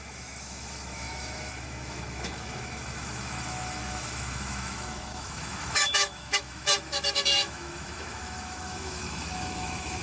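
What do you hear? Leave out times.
Diesel engines of a Cat hydraulic excavator and a dump truck running steadily.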